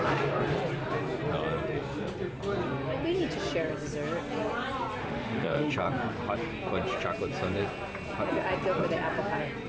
neoscenes: Bill Johnsons Big Apple Steakhouse